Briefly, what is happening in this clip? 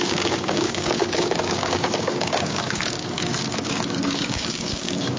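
Twin-shaft shredder's hooked cutters tearing apart a hard-shell suitcase: continuous dense crunching and cracking as the shell is ripped and crushed.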